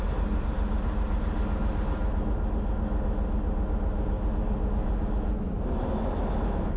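Fishing boat's engine running steadily under way, with a constant rushing noise over it.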